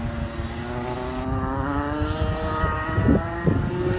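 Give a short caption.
Single-cylinder two-stroke Rotax Max 125cc kart engine heard from trackside, its note rising steadily in pitch as the kart accelerates.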